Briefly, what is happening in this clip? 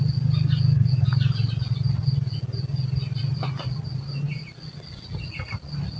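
Insects trilling in a steady, high, finely pulsing drone, with a few short bird chirps and a low hum underneath.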